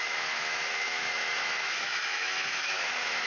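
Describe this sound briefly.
Electric hammer drill boring into a concrete column, its motor running fast with the pitch wavering under load.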